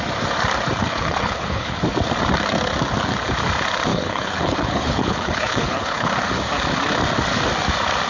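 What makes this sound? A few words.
helicopter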